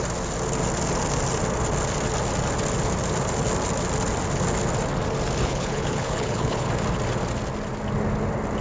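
Steady road and engine noise heard from inside a car's cabin at highway speed, with a high hiss that fades about five seconds in.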